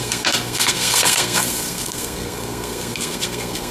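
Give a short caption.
Stiff printed paper being handled.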